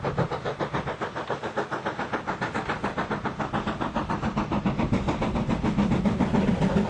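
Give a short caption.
Southern Railway U class two-cylinder 2-6-0 steam locomotive No. 1638 working hard up a steep bank, its exhaust beats coming in a rapid, even rhythm.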